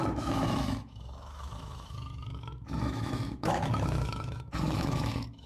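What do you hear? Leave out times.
Male lion roaring.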